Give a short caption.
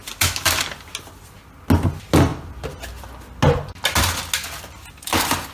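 Plastic food tubs and packets being put down on a hard kitchen worktop: about ten knocks and thunks at uneven intervals.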